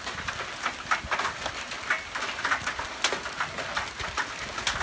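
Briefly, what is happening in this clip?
Hailstones and rain pelting the ground in a heavy hailstorm: a dense steady hiss dotted with sharp ticks of hail striking.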